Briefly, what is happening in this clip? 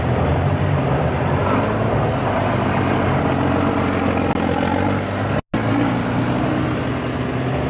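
Diesel Ford Super Duty pickup pulling a weight sled, its engine running hard and loud throughout.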